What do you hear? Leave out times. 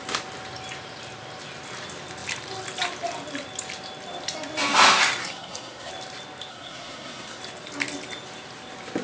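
Hands squeezing and mixing raw chicken pieces in a spice-paste marinade in a steel bowl: wet squelching with scattered sharp clicks.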